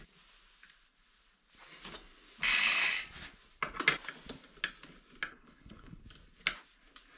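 Scattered clicks and knocks of tools and bicycle parts being handled, with one loud burst of hiss lasting under a second about two and a half seconds in.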